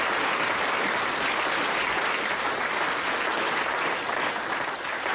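Audience applauding, dense continuous clapping that eases off slightly toward the end.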